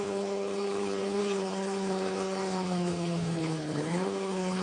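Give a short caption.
A drag-racing motorcycle engine held at steady high revs during a burnout, the rear tyre spinning on the tarmac and smoking to heat it before a run.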